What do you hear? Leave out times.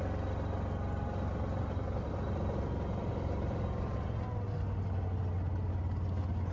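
Side-by-side utility vehicle's engine running steadily as it drives, with a low, constant hum.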